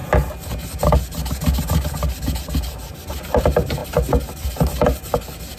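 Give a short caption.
Wad of Nevr-Dull cotton wadding polish rubbed back and forth over the brass of a lockback folding knife, a scratchy rubbing broken by scattered light knocks.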